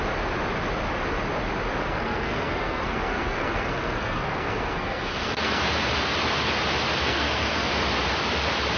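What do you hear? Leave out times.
Water gushing in through sluice openings in a dry-dock wall and splashing onto the dock floor as the dock is flooded: a loud, steady rush.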